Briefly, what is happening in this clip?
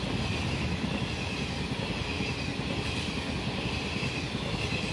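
WDM3D ALCO diesel locomotive approaching at speed, sounding its horn in a series of short and long blasts that grow steadily louder as it nears.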